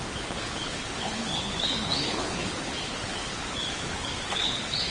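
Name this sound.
bird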